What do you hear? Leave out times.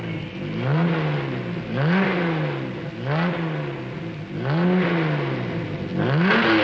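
Jaguar straight-six car engine revved up and down over and over.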